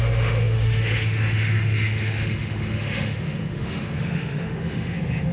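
Piston-engined propeller aircraft droning as they fly past, with a falling engine pitch early on as one passes.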